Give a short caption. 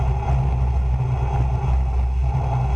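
Steady wind rush over a bike-mounted camera's microphone during a fast road-bike descent, heaviest in the low rumble, with a steady hum of tyres rolling on asphalt.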